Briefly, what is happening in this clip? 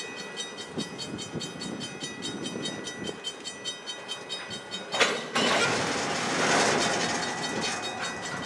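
Double-stack container cars of a freight train rolling slowly past, with steady, evenly spaced clicking.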